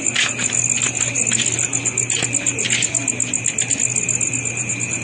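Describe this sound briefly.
Night insects, crickets, trilling steadily: a high, rapidly pulsing trill over a lower steady tone. A few light clicks and taps sound over it.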